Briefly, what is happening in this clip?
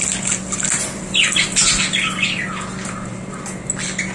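Conure bathing in a shallow dish of water, flapping its wings and splashing in short, irregular bursts.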